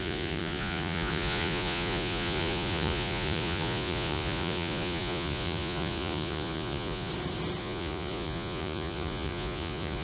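1960 Kelvinator top-load washer spinning up: the basket speeds up and water rushes and sprays off the load, over a steady motor hum. The rush swells about a second in, then holds.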